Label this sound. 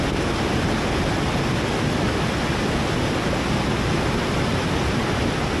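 stream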